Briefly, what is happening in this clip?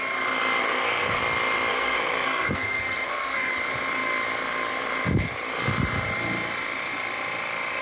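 Fixnow 500E 24-volt cordless pressure washer running: a steady high motor-pump whine over the hiss of the water spray as the car's soapy bodywork is rinsed. A few short knocks come through.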